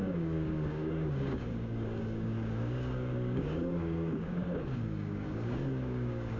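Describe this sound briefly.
Jet ski engine running on the water, its pitch rising and falling again and again as the throttle is worked.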